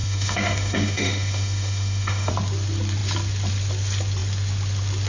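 Wooden spatula stirring and scraping sliced red onion and garlic in melted butter in a stainless steel frying pan, with a light sizzle. A few sharper scrapes or knocks against the pan come about half a second to a second in, over a steady low hum.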